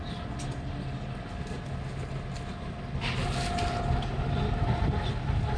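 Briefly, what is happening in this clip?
Street traffic.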